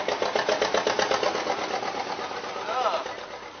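Small boat's engine chugging with a rapid, even beat that fades away over the first few seconds. A voice is heard briefly near the end.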